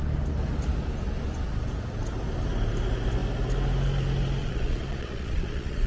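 Low steady rumble of road traffic, with a vehicle's engine hum swelling about two and a half seconds in and fading away before the end.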